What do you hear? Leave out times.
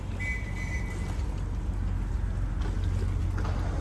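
An engine running with a steady low rumble.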